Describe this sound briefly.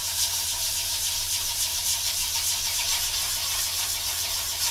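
Fine-grit sanding sponge rubbed back and forth over a superglue-filled seam on a plastic model aircraft fuselage: a steady scraping hiss, smoothing the seam down flush.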